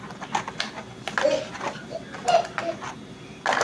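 Scattered clicks and light knocks of a hard plastic toy robot being handled and set down on a plastic bag, with a louder clatter near the end.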